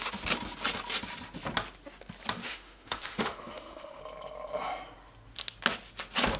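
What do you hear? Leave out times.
A knife cutting and scraping through packing tape and wrapping paper on a cardboard parcel, with irregular scrapes, rubs and knocks as the parcel is handled on a wooden chest lid.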